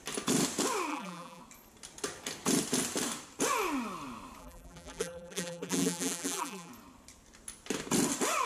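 Pneumatic impact wrench hammering loose the 21 mm lug nuts of a car wheel in several short bursts. Each burst ends in a falling whine as the air motor spins down off the trigger.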